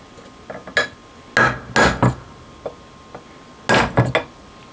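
Hammer blows on a steel pin punch, driving a tapered pin out of an AR-15's A2 front sight base: two quick groups of three sharp strikes, with faint clicks of the punch being set on the pin before and between them.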